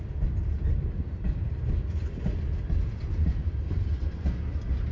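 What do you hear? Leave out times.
Freight train's tank cars rolling past close by: a steady rumble of wheels on the rails.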